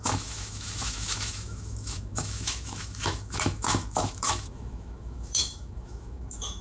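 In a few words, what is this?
tongs and bowl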